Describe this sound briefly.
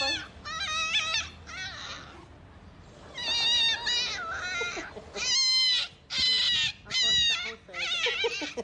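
Small poodle puppy squealing and yelping over and over in high, wavering cries, some drawn out and some short.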